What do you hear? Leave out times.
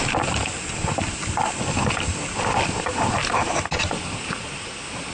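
Steady rush of a shallow mountain stream running over stones.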